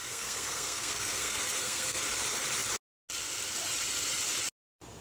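Diced chicken and onion sizzling as they fry in a pan, a steady hiss, cut by two brief silences.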